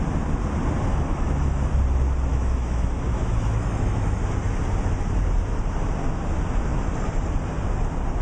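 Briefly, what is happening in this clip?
Steady roadside traffic noise, with a low rumble from wind on the microphone.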